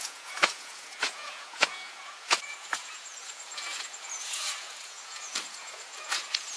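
Chopping with a blade on wood: a series of sharp single strokes, about one every half second to second, some louder than others.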